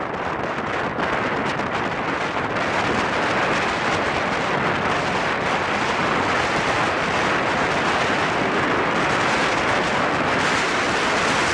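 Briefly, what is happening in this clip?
Wind rushing and buffeting over the microphone of a motorcycle rider moving at highway speed.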